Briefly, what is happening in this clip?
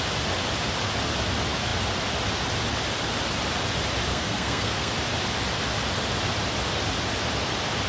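Steady, even rush of falling water, with no change throughout: water spilling from a cave's overhang into a pool.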